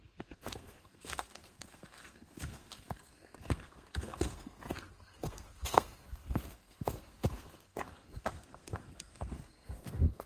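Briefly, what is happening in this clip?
Footsteps crunching and scuffing on a dirt trail covered in dry fallen leaves, an uneven run of steps.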